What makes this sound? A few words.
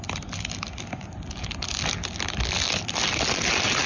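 plastic bag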